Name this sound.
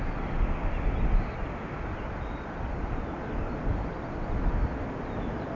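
jet airliner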